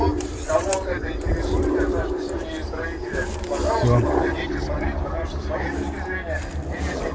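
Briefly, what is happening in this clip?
Indistinct voices of people talking, with no words clear enough to make out, over a steady low rumble.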